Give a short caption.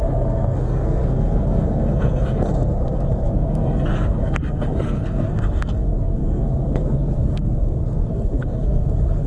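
Heavy wind buffeting an outdoor microphone, a dense low rumble with a steady low hum underneath.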